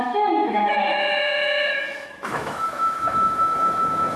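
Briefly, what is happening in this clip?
Subway car's automated station announcement over the car's speakers.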